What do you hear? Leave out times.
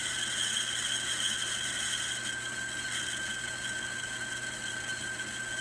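Logan 10-inch metal lathe running and cutting a brass workpiece in the chuck, giving off a steady high-pitched squeal over the low hum of the machine.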